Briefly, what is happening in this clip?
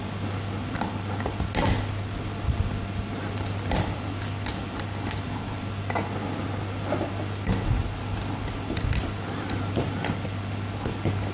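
Lock pick and tension wrench working the pins of an Avocet ABS euro cylinder lock: scattered faint metallic clicks and ticks.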